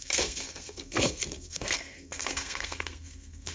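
Packet of loose-leaf tea crinkling and rustling as it is handled and worked open by hand, with irregular crackles.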